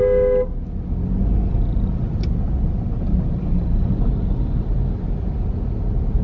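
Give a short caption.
Steady low rumble of engine and road noise inside a moving car.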